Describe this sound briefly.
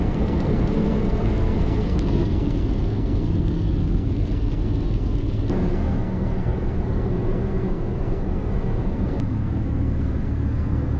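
Steady engine, tyre and wind noise heard inside the cab of a 1999 Ford Ranger pickup driving at road speed. The tone of the rumble changes abruptly several times.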